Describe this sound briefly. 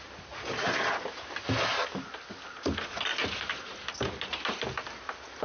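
A wooden hunting blind's door being opened and a person stepping out onto its wooden steps: a scatter of knocks, clicks and scuffs.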